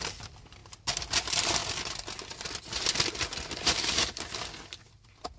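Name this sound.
paper bag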